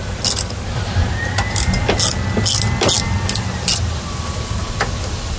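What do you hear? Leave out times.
Socket ratchet wrench clicking irregularly as a bolt on a small lawnmower engine is turned with a socket and extension.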